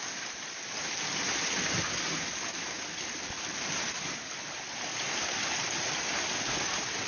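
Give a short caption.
Hail and heavy rain pelting down on the driveway, the street and a parked Jeep: a dense, steady hiss of countless small hits.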